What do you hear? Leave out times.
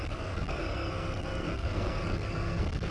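Adventure motorcycle's engine running at road speed with heavy wind rush on the rider's camera microphone.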